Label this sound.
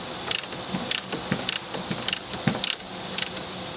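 ratchet wrench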